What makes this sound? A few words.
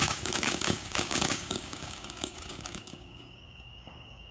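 firework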